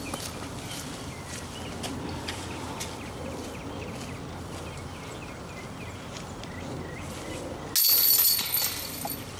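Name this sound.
disc golf basket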